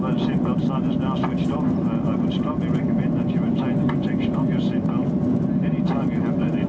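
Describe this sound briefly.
Steady cabin noise of a Boeing 767-300ER airliner in cruise, the hum of engines and airflow heard from inside the passenger cabin.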